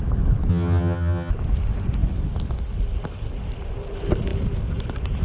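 Wind buffeting a moving action camera's microphone, a steady low rumble, with scattered faint ticks on top.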